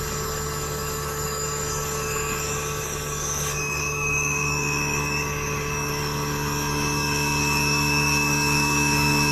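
Inverter air-conditioner compressor running on a test bench, driven by its inverter board: a steady electrical hum of several tones, with a thin high whine joining about three and a half seconds in. The compressor is running normally under load.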